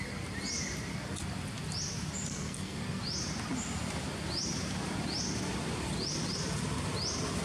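Outdoor ambience with a high, short, rising chirp repeated about once a second, and one sharp click about a second in.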